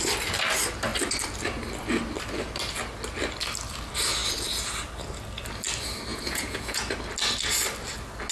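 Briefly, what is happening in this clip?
A person biting into and chewing a crispy battered fried turkey leg: irregular crunching crackles of the fried crust, with a few louder crunches.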